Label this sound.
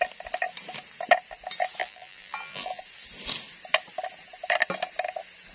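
wooden plow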